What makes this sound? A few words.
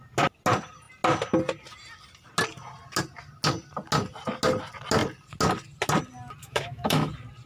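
hammer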